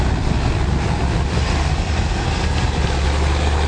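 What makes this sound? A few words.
diesel engine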